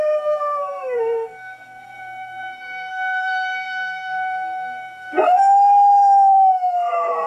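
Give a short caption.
A collie–Australian shepherd mix dog howling at an air raid siren.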